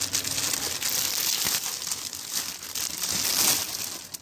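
Clear plastic packaging bag crinkling and rustling as it is handled and pulled open, in dense crackles that swell and ease, dying down near the end.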